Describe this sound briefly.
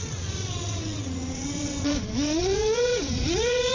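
Traxxas T-Maxx 3.3 RC truck's small two-stroke nitro engine revving up and down repeatedly as the truck is driven, growing louder over the stretch.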